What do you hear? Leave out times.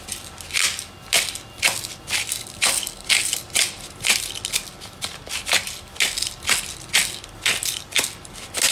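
Hand-twisted salt and pepper mills grinding, each twist a short crunching rasp.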